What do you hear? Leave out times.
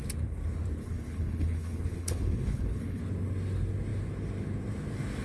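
Steady in-cabin rumble of a car driving along a road: engine and tyre noise heard from inside the car.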